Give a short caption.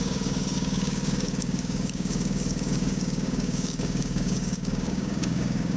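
Motor-driven wooden sugarcane juice crusher running steadily with a low, even hum, with an occasional knock.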